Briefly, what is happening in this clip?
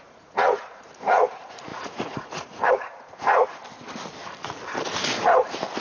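Bulldog-type dog, a Brabanter bullebijter, barking in an excited series of seven loud, short barks at uneven intervals.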